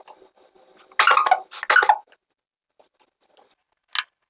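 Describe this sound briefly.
Rustling and scraping handling noise: a short burst.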